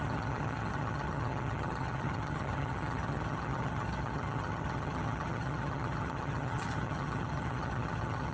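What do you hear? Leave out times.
1963 Flxible Fishbowl bus's engine idling steadily.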